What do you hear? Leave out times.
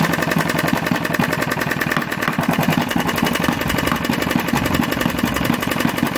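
Retrol 16cc single-cylinder model diesel stationary engine, with mechanical fuel injection and compression ignition, running steadily on pump diesel. Each firing stroke makes a sharp beat in a rapid, even rhythm.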